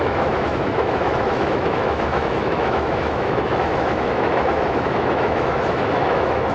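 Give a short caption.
Freight train of container wagons rolling across a railway bridge, its wheels clattering steadily over the rail joints.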